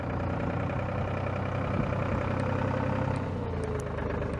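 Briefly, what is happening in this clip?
A 2007 Challenger MT345B tractor's Sisu three-cylinder diesel engine running.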